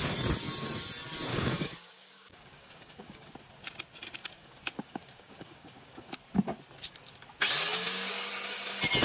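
Yamasu YMS-110R handheld tile cutter (1050 W, 110 mm blade) cutting through ceramic tile with a loud grinding hiss, which stops about one and a half seconds in. A few metal clicks follow as a wrench works the cutter's base-plate bolt. About seven and a half seconds in, the motor starts and the cutter bites into tile again.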